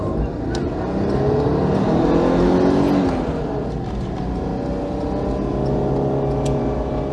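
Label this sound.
car engine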